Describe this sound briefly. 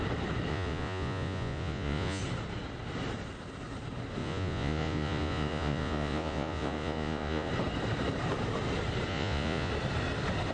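NJ Transit electric locomotive's horn sounding for the grade crossing, long, short, long, as it leads a train of multilevel coaches past at speed.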